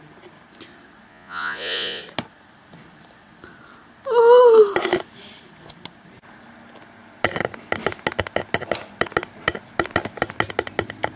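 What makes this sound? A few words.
toy figures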